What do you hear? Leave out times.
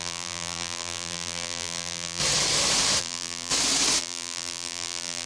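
Greenmax N-gauge Keikyu New 1000 series model train running on TOMIX plastic track: a steady high hissing rattle of wheels and running gear.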